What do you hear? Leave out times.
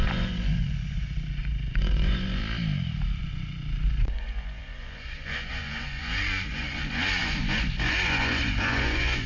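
250 cc enduro dirt bikes revving hard as they climb a steep dirt trail, the engine pitch rising and falling again and again as the riders work the throttle.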